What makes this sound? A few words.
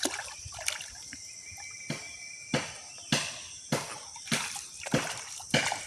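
footsteps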